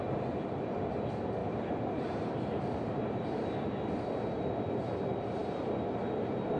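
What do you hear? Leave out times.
Hanoi Cát Linh–Hà Đông metro train running between stations, heard from inside the carriage.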